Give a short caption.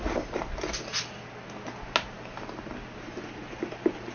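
A bar clamp being tightened by its handle onto a glued wooden test block at a bench edge.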